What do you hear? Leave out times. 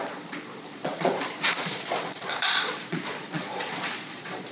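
Golden retriever chewing a plastic water bottle inside a Crinkit fabric tube toy.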